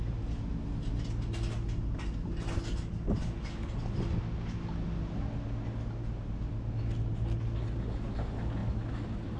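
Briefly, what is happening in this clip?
Steady low, pitched hum of an engine or machine running.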